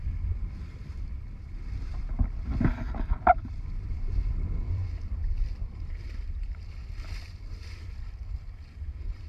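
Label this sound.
sailboat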